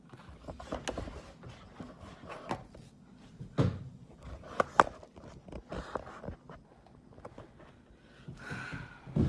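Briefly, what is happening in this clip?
Plastic drink cups and lids on a tabletop being handled and set down.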